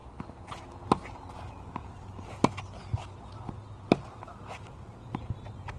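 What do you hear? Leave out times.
Tennis ball being hit and bouncing on a hard court.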